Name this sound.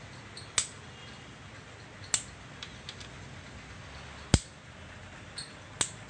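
torque wrench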